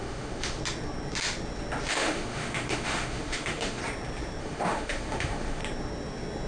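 Hand balloon pump being worked in short strokes, each stroke a brief puff of air, inflating a latex balloon. There are about eight puffs at uneven spacing, the strongest about two seconds in.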